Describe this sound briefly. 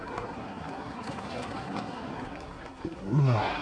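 Steady rushing of river water around a small boat, with a few faint ticks.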